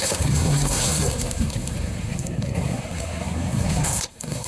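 Car engine running at low revs as the car rolls slowly over objects on asphalt: first a plastic-wrapped pack of tissues, then a plastic dish brush. The sound drops out briefly about four seconds in.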